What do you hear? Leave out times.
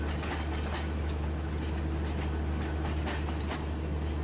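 Diesel locomotive engine idling with a steady, deep hum.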